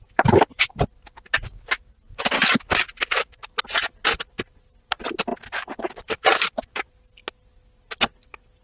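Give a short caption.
Metal rods, screws and 3D-printed plastic parts of a 3D printer clicking and rattling as they are handled and pulled apart by hand. The clicks come irregularly in short clattering clusters, with quieter gaps.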